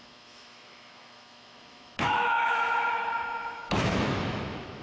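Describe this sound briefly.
Karate kata performed on a wooden gym floor: sharp thuds and snaps from strikes and footwork, echoing in the hall.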